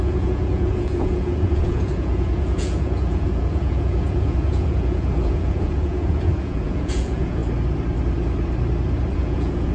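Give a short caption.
Inside a New Flyer D40LF diesel transit bus under way: steady engine and road rumble.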